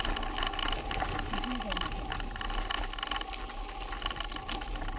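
Mountain bike rolling over a rough dirt track, with a continuous clatter of rattles and knocks from the bike and camera mount bumping over the ground, and a steady rumble of wind and tyre noise.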